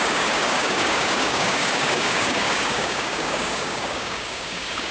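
A soft, steady rushing noise like surf or hiss, easing off a little near the end.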